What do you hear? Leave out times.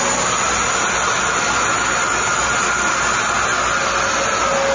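CNC milling machine cutting a metal block with an end mill under a hissing mist-coolant spray.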